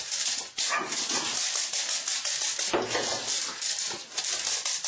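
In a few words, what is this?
dog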